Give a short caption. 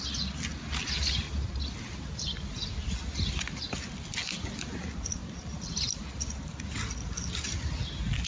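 Small birds chirping on and off, over a steady low rumble, with a few sharp ticks.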